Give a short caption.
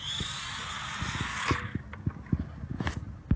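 Dromida brushed electric RC rally car driving in bursts on asphalt: a hiss of motor, gears and tyres with a whine that rises in pitch each time it accelerates.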